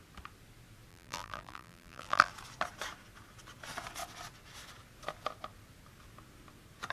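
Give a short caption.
Small paperboard carton handled close to the microphone: scattered taps, scrapes and crinkles as it is turned, its flap opened and the ointment tube slid out.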